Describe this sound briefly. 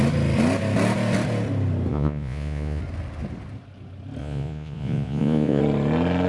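Car engines revving hard in a string of short clips of different cars cut together, including a classic Mercedes-Benz rally car. The revs climb and fall again and again.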